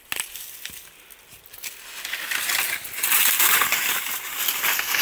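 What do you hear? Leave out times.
About five separate sharp knocks.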